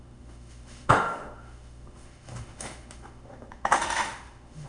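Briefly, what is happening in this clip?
Kitchen clatter of dishes and utensils being handled and set down on a countertop.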